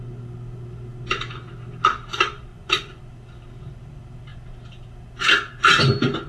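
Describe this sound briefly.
AR-15-style rifle being handled, its metal and polymer parts giving sharp clicks and clacks: a few scattered strikes.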